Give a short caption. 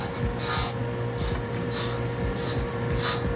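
Steady machine hum with a couple of light wooden clicks.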